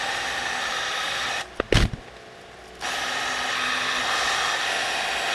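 Wagner heat gun running, a steady blowing hiss as it heats shrink sleeving on a wiring harness. It cuts out for about a second and a half, with a couple of sharp knocks about two seconds in, then runs again.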